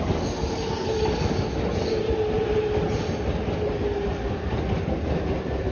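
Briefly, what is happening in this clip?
JR East E257 series electric train running past alongside the platform as it pulls into the station, wheels clattering on the rails. A whine falls in pitch as the train slows.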